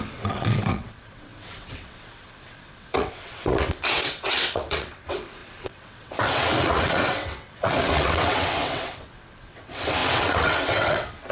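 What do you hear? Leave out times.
Table saw running with its spinning blade cutting into a rotating wooden blank, shaving it round into a dowel.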